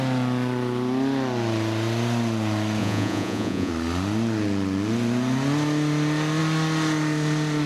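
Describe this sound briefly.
Volkswagen Beetle's air-cooled flat-four engine working hard under load as the car climbs a muddy trials section, the rear wheels throwing up earth.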